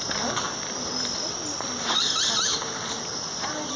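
Steady high-pitched chirring of insects, with a cluster of brief chirps and faint rustles about two seconds in.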